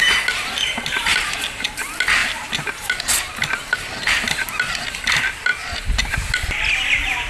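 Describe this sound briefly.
Birds chirping: many short, high calls at an irregular pace.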